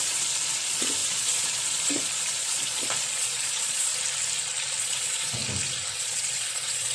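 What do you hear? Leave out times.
Marinated chicken pieces sizzling as they fry in hot mustard oil on full flame, a steady hiss with a few light knocks now and then.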